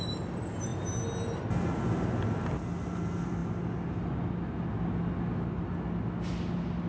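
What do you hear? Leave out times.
New Jersey Transit bilevel commuter coaches rolling past close by, a continuous rumble of wheels on rail.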